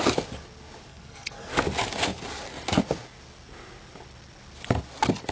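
Handling noise from an HP t5325 thin client with a metal case being turned over in the hands above its foam packing: scattered light clicks and knocks with brief rustling.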